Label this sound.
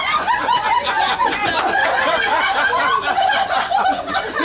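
laughter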